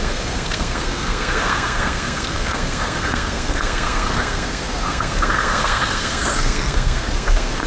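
Water lapping and splashing against a plastic sit-on-top kayak, with steady low wind rumble on the microphone. A few small clicks, and a louder splash about six and a half seconds in.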